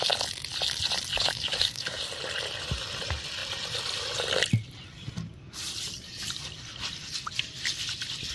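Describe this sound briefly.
Basmati rice and water being poured into a large steel tray to soak.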